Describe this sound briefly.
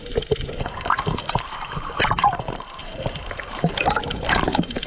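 Underwater sound picked up by a diver's camera.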